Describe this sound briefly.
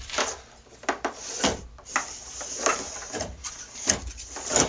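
A router being set down and shifted about on a plastic router-table plate: irregular knocks, clatters and scrapes, with no motor running.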